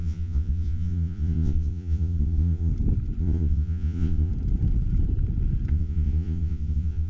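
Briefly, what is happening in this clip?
Mountain bike riding over a gravel forest trail: a continuous rumble of tyres and wind on the microphone, with scattered clicks and rattles from the bike over stones.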